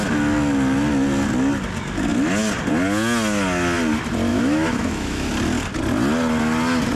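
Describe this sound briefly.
2017 KTM 250 EXC two-stroke enduro engine being ridden hard, its pitch climbing and dropping again and again as the throttle is opened and shut through tight dirt turns.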